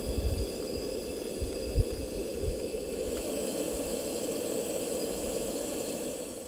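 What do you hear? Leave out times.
Steady rushing hiss of a gas camping stove's burner, mixed with wind buffeting the microphone.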